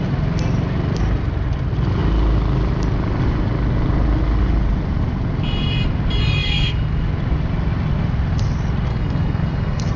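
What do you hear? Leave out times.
Busy city road traffic heard while riding along: a steady low rumble of engines and road noise.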